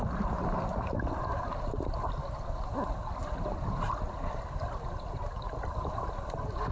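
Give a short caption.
Underwater sound heard through an action camera's waterproof housing: a steady, muffled rumble of water with many scattered clicks and knocks.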